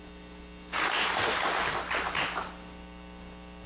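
A brief, faint scatter of clapping from a congregation, lasting under two seconds and dying away, over a low steady hum.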